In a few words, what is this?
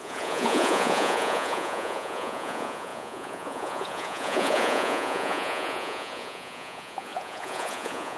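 ocean waves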